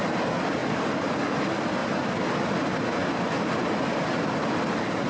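Steady, even roar of a waterfall and rushing white water.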